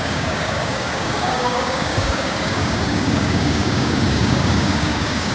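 Steady rush of water on a water-park lazy river.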